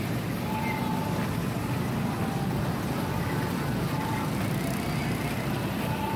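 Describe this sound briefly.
Steady low outdoor rumble at an even level, with faint short tones over it a few times.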